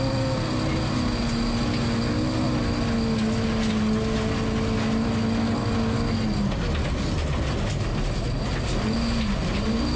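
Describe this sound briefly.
Ford Escort MK2's Cosworth BDG four-cylinder rally engine, heard from inside the cabin, running at fairly steady revs over gravel road noise.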